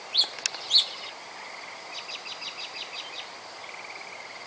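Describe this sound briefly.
Evening outdoor ambience: birds calling.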